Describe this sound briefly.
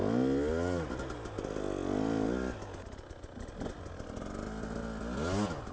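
KTM EXC 300 TPI two-stroke enduro engine under load, revving up and down in four or five bursts of throttle, with a rougher, lower stretch off the throttle between them.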